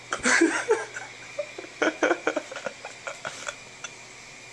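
Hushed laughter: a short burst of laughing, then a string of quick stifled snickers.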